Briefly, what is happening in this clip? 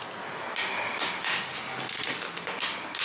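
Torque wrench ratcheting in short runs on the cylinder head bolts of a small-block Chevy 350, tightening them to 20 ft-lb, the first of three torque steps.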